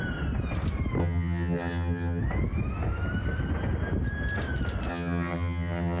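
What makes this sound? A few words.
siren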